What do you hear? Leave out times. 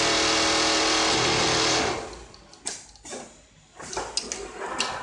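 Richpeace automatic template sewing machine running.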